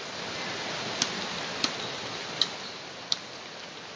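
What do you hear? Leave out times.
Steady rush of flowing water throughout.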